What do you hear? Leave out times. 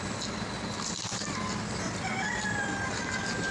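Hand-eating sounds: fingers working rice on plates, with sharp clicks from chewing and lip smacks at irregular intervals.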